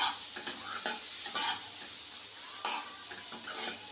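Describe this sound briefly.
A metal spoon stirring black peas into spice masala frying in oil in a kadhai. The masala sizzles steadily, with irregular scrapes and knocks of the spoon against the pan.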